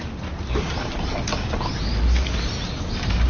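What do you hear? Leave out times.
Dry, wiry orchid roots and leaves rustling and crackling with small sharp snaps as a clump is pulled apart by hand, while birds chirp in the background.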